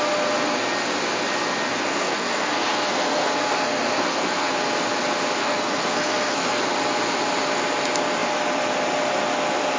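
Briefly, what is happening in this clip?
G&L (Giddings & Lewis) 52-inch vertical turret lathe running with a steady mechanical hum and whine.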